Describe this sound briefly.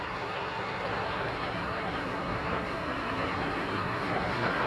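RS-25 liquid-hydrogen/liquid-oxygen rocket engine firing.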